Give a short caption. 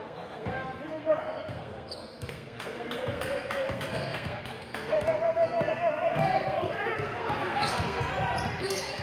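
Basketball game in a gym: a ball bouncing on the hardwood court among indistinct calls and shouts from players, coaches and spectators, echoing in the large hall.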